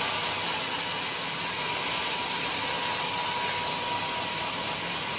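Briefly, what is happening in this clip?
Band sawmill's blade ripping lengthwise through a teak plank: a steady, unbroken sawing noise of blade and motor, with a thin steady high tone running through it.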